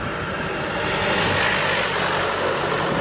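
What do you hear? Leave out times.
Road vehicles driving past, a mini-truck and a bus, with engine and road noise and horns honking.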